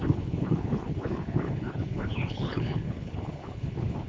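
Distant rumble of a Falcon 9 rocket's nine Merlin engines climbing away: a steady low rumble shot through with irregular crackling. A brief higher sound comes just past halfway.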